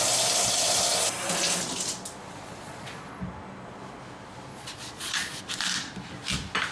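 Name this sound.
water tap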